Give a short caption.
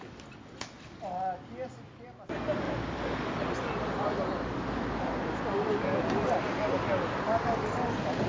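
Indistinct outdoor chatter of several people talking at once.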